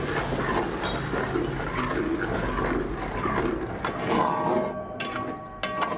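Chicken, yogurt and masala being stirred in a metal pot over a gas flame: wet sizzling and bubbling with a flat metal spatula scraping along the pot, and several sharp knocks of the spatula against the pot from about three and a half seconds in.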